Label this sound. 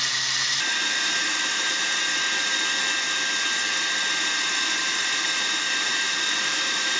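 angle grinder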